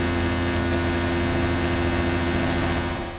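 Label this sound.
hum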